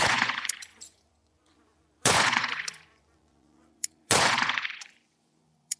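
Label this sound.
pistol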